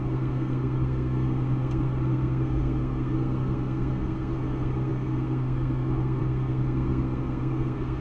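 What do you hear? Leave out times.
Cabin noise of a Boeing 757-200 climbing after takeoff, heard from a window seat beside the engine: a steady jet-engine drone with a low hum and several higher steady tones over a hiss.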